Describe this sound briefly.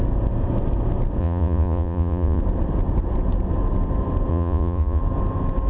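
Steady running noise of a car heard from inside its cabin while driving at speed: engine drone and tyres on tarmac.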